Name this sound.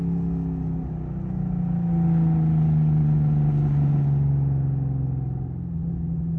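car engine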